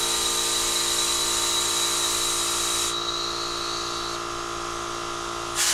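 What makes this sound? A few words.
spray gun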